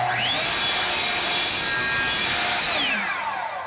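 Sliding compound miter saw: the motor starts with a rising whine, the blade cuts through plastic electrical conduit, and then the trigger is released and the motor winds down with a falling whine near the end.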